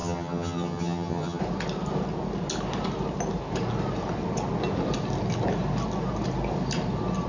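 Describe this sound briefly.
Close-up wet chewing and lip smacks of a person eating rice and fish curry, with many small irregular clicks over a steady low hum.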